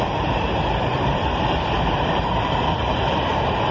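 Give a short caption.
A freight train's hopper wagons rolling past close by: a steady, unbroken noise of steel wheels running on the rails.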